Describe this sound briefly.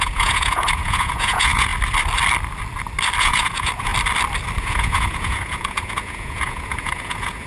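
Wind buffeting a GoPro camera as it hangs from a kite line: an uneven rushing with rapid rattling and knocking, rising and falling with the gusts.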